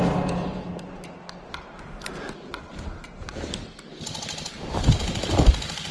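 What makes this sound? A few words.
airsoft gun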